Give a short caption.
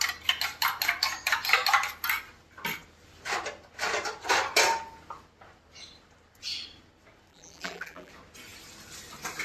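A slotted metal spoon scrapes and taps against a non-stick frying pan as it works at a frying egg.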